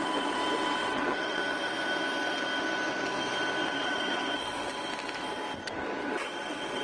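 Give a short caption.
TIG welding arc on a stainless steel flange and pipe elbow: a steady hiss and buzz with a faint high whine, broken a few times by short gaps.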